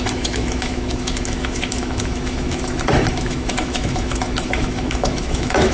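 Silicone spatula stirring a thick milk-and-egg-yolk mixture in a stainless steel saucepan: soft, irregular light taps and scrapes against the pan, with two louder knocks, about three seconds in and again about five and a half seconds in, over a faint steady hum.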